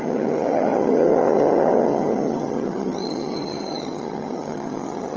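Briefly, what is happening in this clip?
Jet engine noise of an Embraer 170 airliner climbing away after takeoff.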